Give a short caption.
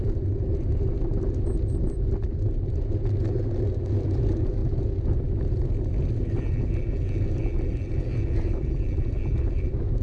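Mountain bike ridden along a trail: a steady low rumble with scattered clicks and rattles, and a higher buzz that comes and goes several times.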